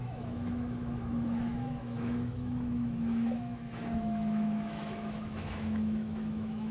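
A steady engine drone whose pitch drops slightly about three and a half seconds in.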